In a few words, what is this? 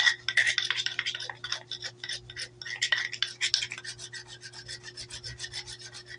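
fire roll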